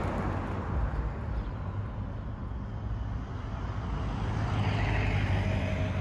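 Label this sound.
road traffic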